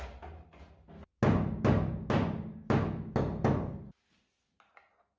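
Repeated hammer blows on sheet metal, about two a second, each with a short metallic ring, getting louder after about a second and a half and stopping abruptly a little over three and a half seconds in. A couple of faint knocks follow.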